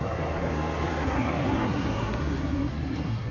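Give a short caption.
Ram dually pickup with a truck camper driving past close by on a snowy track.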